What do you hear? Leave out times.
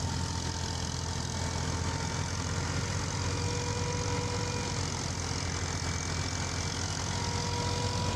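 Massey Ferguson 240 tractor's three-cylinder diesel running steadily under load, driving a wheat thresher, with a steady whine from the spinning threshing machinery over the engine.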